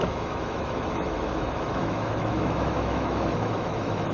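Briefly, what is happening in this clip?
Semi truck's diesel engine running steadily at cruise, heard from inside the cab, with the hiss of tyres on a wet highway.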